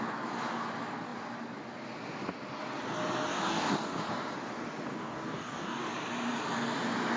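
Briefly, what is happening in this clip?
Road traffic: a convoy of army trucks, Ural-4320 and KamAZ six-wheel-drive, driving past with their diesel engines running, mixed with cars passing.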